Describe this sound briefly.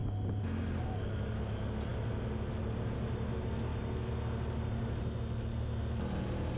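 Honda Talon side-by-side's parallel-twin engine running steadily under way, with tyre and wind noise, heard from on board.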